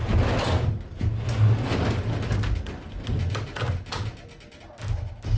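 A large sheet of plywood being slid and scraped across a wooden subfloor as it is shifted into place, in uneven rasping pushes with a few knocks.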